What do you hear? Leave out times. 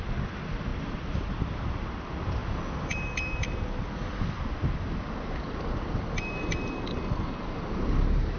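Wind rumbling on the microphone of a moving bicycle.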